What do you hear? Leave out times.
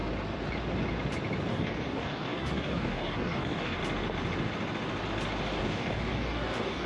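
4x4 off-road vehicle driving on a dirt track: a steady rumble of engine, tyres and wind.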